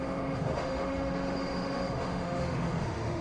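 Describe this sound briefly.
Porsche 911 GT3 race car's flat-six engine heard from inside the cabin, its pitch rising and falling with throttle and gear changes. A steady hiss of water from the rain-soaked track runs underneath.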